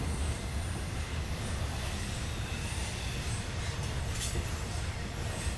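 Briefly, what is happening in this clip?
Intermodal freight train's cars loaded with highway trailers rolling past: a steady, loud rumble of steel wheels on rail, with faint high wheel squeals and a few sharp clicks over rail joints.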